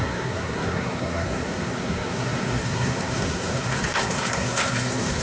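Hot oil in a frying pan hissing, then sizzling and crackling with sharp spits once a thin disc of bread dough is laid in it, growing busier from about two and a half seconds in. A steady hum runs underneath.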